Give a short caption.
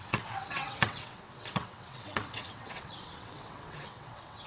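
A basketball being dribbled on a driveway.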